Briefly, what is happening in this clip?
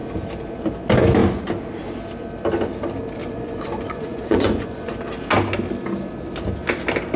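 Power supply cables being unplugged inside a desktop PC's steel case and the power supply unit pulled out: irregular clicks of plastic connectors and knocks and rattles against the metal chassis.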